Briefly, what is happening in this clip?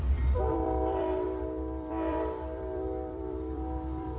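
Amtrak train led by two GE Genesis P42 diesel locomotives passing close by, sounding its multi-note horn in three long blasts.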